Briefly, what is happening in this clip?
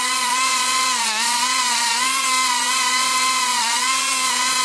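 Lawn mower engine running at a steady, high-pitched drone, dipping briefly in pitch a few times.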